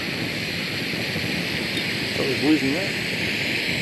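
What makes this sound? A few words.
gas stove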